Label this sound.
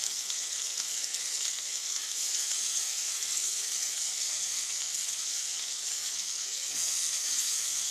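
frying food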